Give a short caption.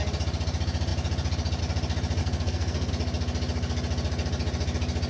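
Pump boat's inboard engine running steadily, a loud, even low hum with a fast regular pulse.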